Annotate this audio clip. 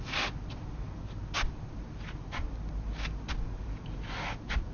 Sandy Footsteps and scrapes
Walking sounds through sand
feet, foot, footstep, footsteps, sand, step, steps, walk, walking